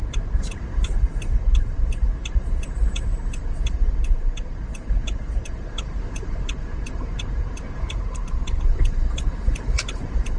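A car's turn-signal indicator ticking steadily, about three ticks a second, over the low rumble of the car heard from inside the cabin.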